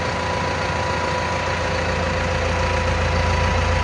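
Claas tractor's diesel engine idling steadily: a low hum with a thin steady whine over it.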